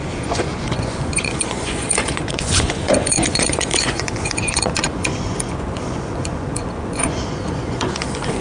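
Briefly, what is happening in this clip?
Light metallic clicks and rattles of an adjustable wrench and a Phillips screwdriver working an M5 screw and lock nut through a steel soft-top bow bracket.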